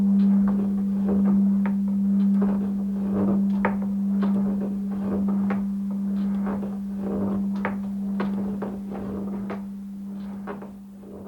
Rue de l'Abbé Fleury, Saint-Victor-de-Buthon, France - St-Victor de Buthon - Église St-Victor et St-Gilles
St-Victor de Buthon (Eure-et-Loir)
Église St-Victor et St-Gilles
Volée cloche 2